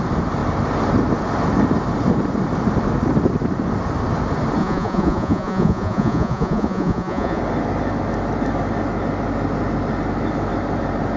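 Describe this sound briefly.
GB Railfreight Class 66 diesel locomotive, with its two-stroke V12 engine, idling steadily at the head of a standing train of hopper wagons.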